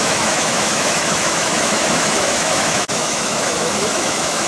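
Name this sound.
waterfall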